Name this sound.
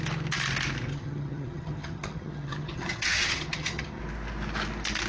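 cat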